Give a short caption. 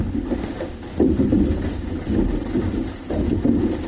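Outrigger canoe (OC-6) crew paddling.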